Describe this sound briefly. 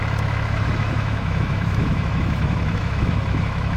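Everun ERE18 1.8-ton mini excavator's diesel engine running steadily while the boom and bucket are worked and the upper structure slews.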